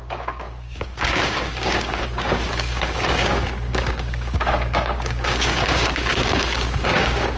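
Large plastic bag of pet litter pellets crinkling and rustling as hands dig in and scoop out litter, starting about half a second in, with many small sharp clicks.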